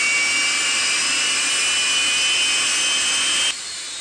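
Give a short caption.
Jet engine on a test rig spooling up.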